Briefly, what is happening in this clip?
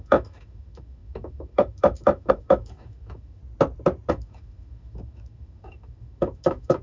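Steel knife blade stroked quickly back and forth against a wooden rod, as when honing a blade.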